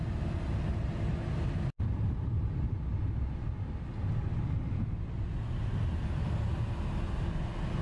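Steady low road rumble inside a moving van's cabin. A brief cut about two seconds in splits it from a short stretch of surf and wind noise at the start.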